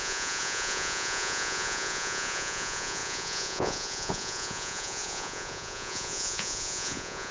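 Chicken, onions and peppers with freshly added broth sizzling in an Instant Pot's stainless steel inner pot on sauté mode, a steady hiss. A wooden spoon stirring knocks sharply against the pot twice about four seconds in.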